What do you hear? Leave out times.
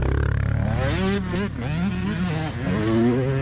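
Small youth dirt bike engines revving as several bikes ride past one after another, the pitch rising and falling with the throttle and gear changes.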